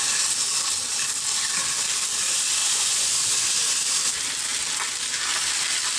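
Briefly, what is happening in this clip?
Pork belly and a netted beef roast searing in a hot frying pan, a steady loud sizzle.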